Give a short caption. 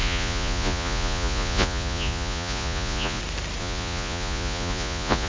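Hiss and crackle of a worn 1930s optical film soundtrack.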